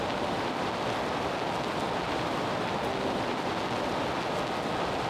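Steady gymnasium ambience during a basketball game: an even wash of crowd and court noise, with a few faint short knocks.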